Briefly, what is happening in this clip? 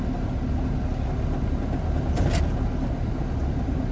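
Steady road noise inside a moving car's cabin at highway speed: low tyre and engine rumble with a steady low hum.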